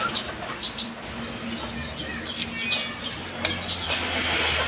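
Chickens clucking and small birds chirping in the background, with a few sharp clicks and a low hum that starts about two seconds in.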